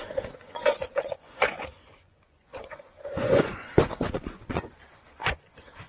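Irregular scrapes and rustles of things being handled, in short strokes, with a brief quiet gap a little past one and a half seconds in.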